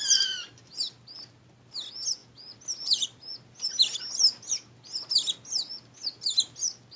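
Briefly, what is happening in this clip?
Canary nestlings begging with rapid, high-pitched cheeps as the hen feeds them.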